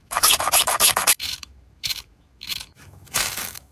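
A quick run of about eight rasping scrapes, then a few short single scrapes and one longer scrape near the end: hand scraping with a small metal piece from a disposable lighter.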